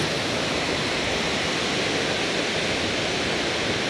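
Steady rushing of a waterfall pouring into a pool, an even hiss with no breaks.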